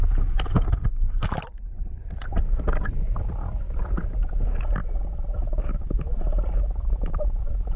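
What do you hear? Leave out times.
Seawater gurgling and splashing around a camera as it moves through the surface and back under, over a heavy low rumble. There are many short splashes and knocks throughout.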